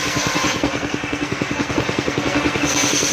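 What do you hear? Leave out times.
Engine of a truck-mounted circular sawmill running steadily with a fast, even beat while its circular saw blade rips wooden planks fed through it, with a few sharp knocks of timber.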